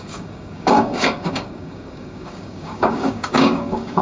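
A few short, sharp knocks and clicks from wood and table-saw fittings being handled, the two loudest about a second in and about three and a half seconds in. The saw's motor is not running.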